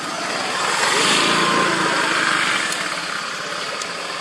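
A motor vehicle passing by, its sound swelling and fading over about two seconds around the middle.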